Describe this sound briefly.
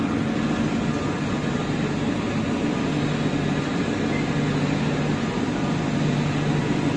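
Steady whir and hum of a PET bottle recycling line running: electric motors driving screw and belt conveyors.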